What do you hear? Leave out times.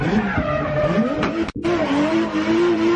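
A race car's engine, heard from inside the cabin, revving hard, its pitch repeatedly climbing and dropping, with tyre squeal as the car is driven hard.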